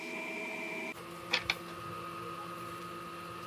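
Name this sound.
journaling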